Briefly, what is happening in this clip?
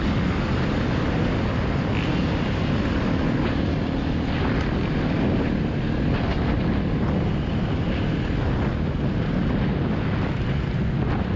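Dirt bike engine running steadily at cruising speed, with wind rushing over the microphone and the engines of other dirt bikes and quads riding close by.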